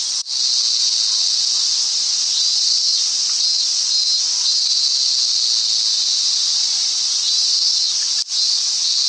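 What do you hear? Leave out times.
Cicadas shrilling in a loud, steady, high-pitched chorus.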